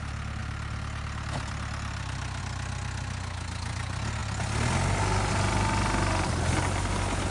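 Tractor engine running steadily, working an umbrella-type olive harvester. About four and a half seconds in it gets louder, with a harsh, rattling noise added over the engine.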